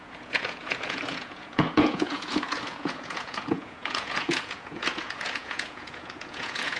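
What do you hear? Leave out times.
Things being handled on a kitchen counter.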